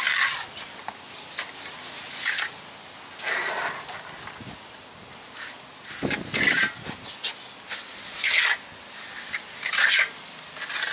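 Steel trowel scooping and spreading rapid-set mortar over metal lath: a dozen or so short scraping strokes at irregular spacing.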